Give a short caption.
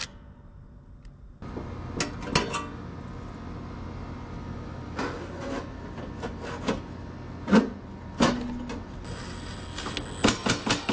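Metal cover of a home breaker panel being handled and fitted back on: scattered knocks and clanks of sheet metal.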